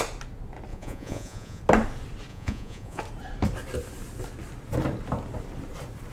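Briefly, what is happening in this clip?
Handling noise as trading cards and card holders are moved about on a table: a few scattered light clicks and knocks.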